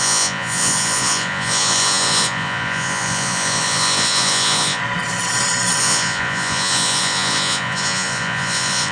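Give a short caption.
A wood lathe spinning a redwood vase blank while a hand-held gouge cuts it: a steady hissing, scraping cut with wavering high squealing tones, breaking off briefly many times as the tool leaves the wood, over the lathe's steady hum.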